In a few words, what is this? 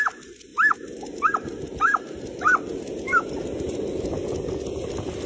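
dog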